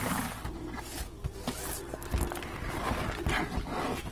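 Rustling and handling of a paperback booklet as it is picked up off a desk and opened, its cover and pages brushing, with a sharp tap about three and a half seconds in.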